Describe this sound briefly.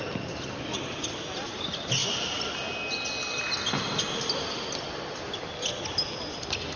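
Fencers' footwork on a piste over a wooden sports-hall floor: repeated thuds, knocks and shoe squeaks.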